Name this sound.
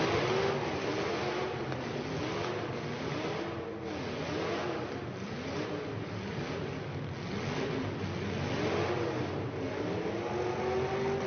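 car engine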